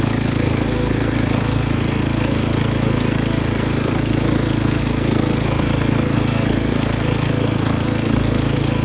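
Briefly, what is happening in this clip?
Craftsman riding lawn mower's engine running steadily under way, holding an even pitch with rough mechanical noise over it.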